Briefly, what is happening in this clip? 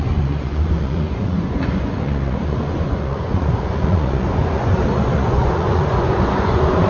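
Wind buffeting the phone's microphone over city traffic noise.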